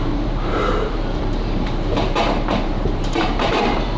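Short knocks and scrapes from a loaded back-pressure armwrestling machine, its cable, lever and weight shifting as a 70 kg load is pulled up and held, coming in a quick cluster in the second half.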